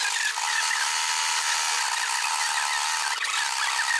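Electric sewing machine running steadily, stitching a zigzag seam through heavy fabric, with a short break in its hum about three and a half seconds in.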